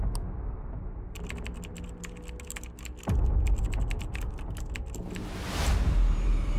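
Rapid typing on a laptop keyboard, a quick run of key clicks starting about one and a half seconds in and lasting a few seconds, over a low droning rumble. A whoosh swells and fades near the end.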